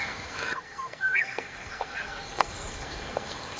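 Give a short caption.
Wild birds calling in the bush: scattered chirps, whistles and short trills.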